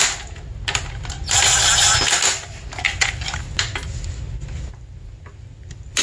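A cordless ratchet runs briefly on the brake caliper mounting bolts, at the start and again about two seconds in. Then a click-type torque wrench clicks as it tightens the bolts to 22 ft-lb, with two sharp clicks near the end.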